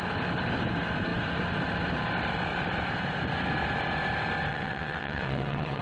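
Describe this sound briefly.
A small motorcycle engine running steadily while riding, with wind and road rumble.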